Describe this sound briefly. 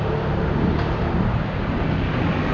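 Road traffic.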